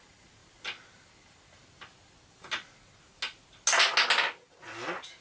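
Light metallic clicks and knocks from parts and hand tools being handled on a mini milling machine, about one every second, then a loud quick clatter of several metal strikes about three and a half seconds in.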